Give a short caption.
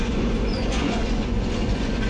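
Passenger train arriving at a station platform.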